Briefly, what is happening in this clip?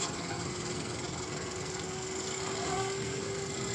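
Hyundai Shehzore pickup truck's engine running as the truck pulls away and drives across the yard.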